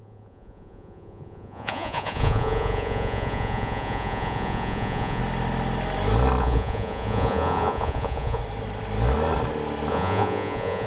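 Cold start of a 2.0-litre turbocharged four-cylinder engine (Alfa Romeo Giulia Sprint) heard at the dual tailpipes: after a faint hum, the engine fires about one and a half seconds in with a brief flare, then settles to a fast idle. Several short revs rise and fall over the idle in the second half.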